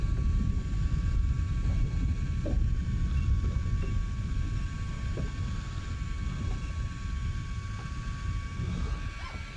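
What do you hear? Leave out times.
Small electric motor whining at a steady pitch, most likely an electric fishing reel winding line in, over a low rumble of wind and water, with a few short knocks.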